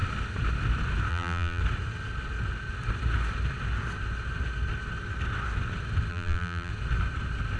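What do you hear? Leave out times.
Wind buffeting the microphone of a camera on a motorcycle at road speed, over the steady running of the bike's engine.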